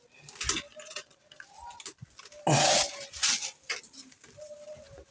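Handling noise of a plastic radiator side tank being fitted onto the radiator's finned metal core: a short knock just under half a second in, a louder scraping rustle about two and a half seconds in, then a smaller knock and a few faint clicks.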